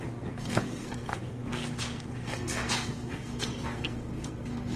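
Wet, freshly washed ponnanganni (dwarf copperleaf) leaves rustling and swishing as hands toss them around in a plastic bowl, a run of irregular soft scuffs. The tossing shakes off excess water after washing. A faint steady low hum runs underneath.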